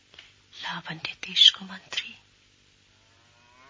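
Radio-drama dialogue: a voice speaks a short phrase about a second in, followed by a lull. Near the end a drawn-out pitched voice-like sound rises in pitch.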